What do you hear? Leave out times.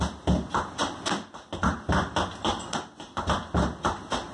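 Tap shoes striking a portable tap board in an unaccompanied solo: sharp taps in an irregular, syncopated rhythm with quick flurries and brief pauses.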